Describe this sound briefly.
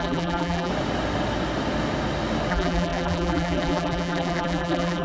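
A 2008 Goodman two-stage gas furnace running with its burners lit: a steady rush of the gas flames over the hum of the draft inducer motor, firing without interruption.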